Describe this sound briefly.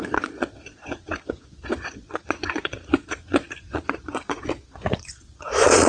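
A person chewing and crunching food.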